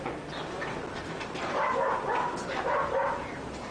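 Two short runs of pitched animal calls, about two and three seconds in.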